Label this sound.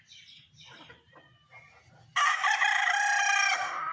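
rooster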